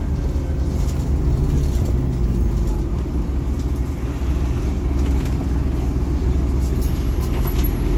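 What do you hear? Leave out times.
Scania NewOmnicity city bus heard from inside the passenger cabin while driving: a steady low engine drone and road rumble, with a few light clicks and rattles.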